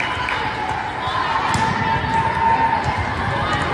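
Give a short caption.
Volleyball rally in a gym: players' calls and spectators' chatter.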